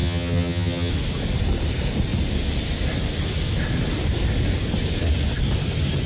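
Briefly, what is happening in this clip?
Strong wind rumbling on the microphone, over a steady hiss of choppy sea water.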